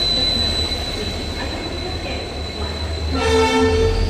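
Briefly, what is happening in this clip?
WDP4D diesel-hauled passenger train rolling past with a low engine rumble and a steady high-pitched wheel squeal.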